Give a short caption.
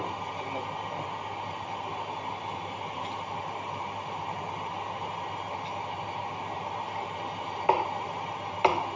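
A steady, even rushing hum runs throughout.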